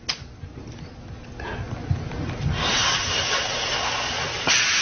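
A single sharp click, then a long hissing breath drawn in through a small smoking pipe, building from about one and a half seconds in and loudest over the last two seconds.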